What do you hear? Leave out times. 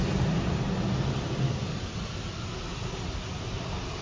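MacNeil car wash tunnel heard from inside the car: brushes and water spray working over the roof and windows in a loud, steady wash.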